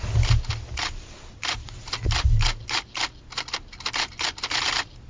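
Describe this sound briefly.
Manual typewriter keys clacking in quick, uneven runs of strokes.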